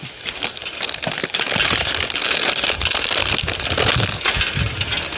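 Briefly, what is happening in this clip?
Crinkling and crackling rustle close to the phone's microphone.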